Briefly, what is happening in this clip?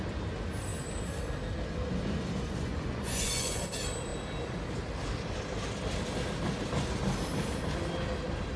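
Freight train cars rolling steadily past, a continuous low rumble of wheels on rail. Brief high-pitched wheel squeals cut in now and then.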